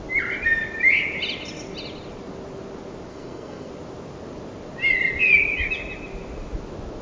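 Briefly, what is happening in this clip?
Male Eurasian blackbird singing.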